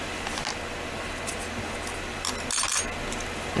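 A single sharp click about half a second in, then a short run of small, bright metallic clinks near the three-second mark: small metal objects being handled and set down on a work surface.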